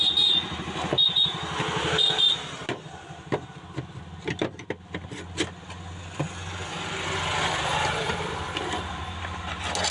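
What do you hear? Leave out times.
Clicks and scrapes of plastic torch housing parts being handled and fitted together.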